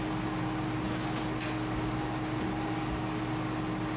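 Steady low background hum, with one faint light tap about one and a half seconds in as a small button is set down on the paper layout.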